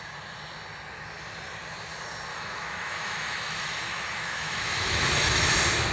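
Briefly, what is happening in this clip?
Military jet engines running on the ground, a thin turbine whine over a rushing noise that grows steadily louder.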